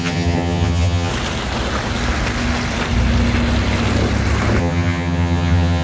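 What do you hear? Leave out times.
A vehicle driving by on a wet, slushy street.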